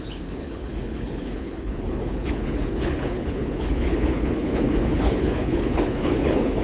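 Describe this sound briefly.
A New York subway ② train of R142 cars running into an elevated station and rolling along the platform.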